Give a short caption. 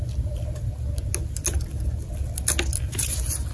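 Small, irregular clicks and taps of a plastic pry tool against the iPhone X's internals as the screen flex-cable connectors are pried off the logic board.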